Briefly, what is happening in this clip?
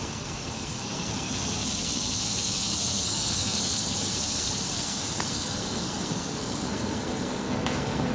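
Outdoor ambience with a steady rushing hiss.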